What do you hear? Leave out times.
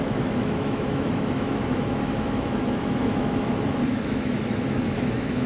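CNC lathe running as a grooving insert cuts a 42CrMo4 alloy steel workpiece.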